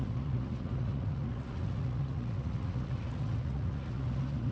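Boat's engine running steadily with a low hum, under the rush of water and wind buffeting the microphone.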